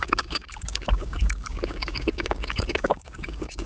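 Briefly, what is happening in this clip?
Close-miked eating sounds sped up fivefold: chewing, mouth smacks and spoon scraping on a bowl run together into a fast, dense clatter of clicks.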